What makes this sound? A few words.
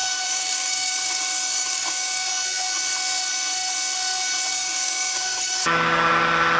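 power tool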